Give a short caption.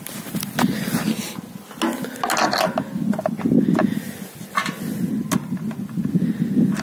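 Gloved hands unscrewing the wing nut and lifting the metal cap off a tiller engine's oil-bath air filter housing: scattered clicks and light scrapes of metal on plastic over a low rumbling rustle.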